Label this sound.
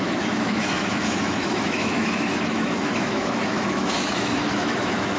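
machinery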